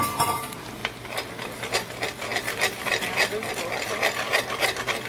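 Spatula scraping quickly against a skillet, scrambling beaten eggs into fried rice, in rapid repeated strokes. A light clink right at the start.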